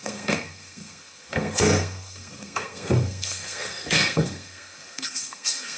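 Brass latches and wooden lid of an old travel trunk being unfastened and opened: a series of clacks and knocks, the loudest about one and a half seconds in.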